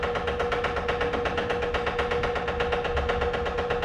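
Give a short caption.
Vacuum pump of a neon tube-processing manifold running steadily: a fast, even pulsing with a steady hum.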